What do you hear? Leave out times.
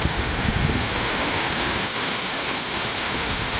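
Torrential monsoon rain hissing steadily on a flooded street and parked cars, with water pouring in sheets off a roof edge close by.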